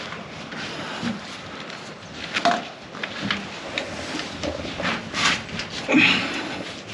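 Scattered knocks, scrapes and rustling of people clambering through a narrow bunker entrance shaft, with a louder knock about two and a half seconds in and another near the end.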